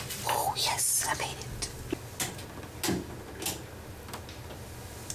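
A person whispering softly for a second or two near the start, followed by a few small clicks against quiet room tone.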